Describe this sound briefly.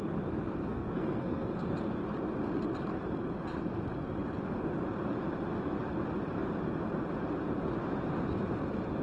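Steady rush of airflow noise over a radio-controlled glider's onboard camera as it glides with its motor off.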